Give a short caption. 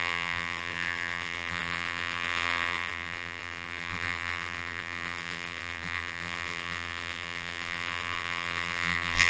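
Small waves washing over a shallow rocky reef shelf.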